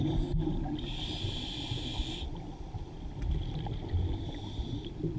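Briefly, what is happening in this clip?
Scuba diver breathing through a regulator, heard underwater.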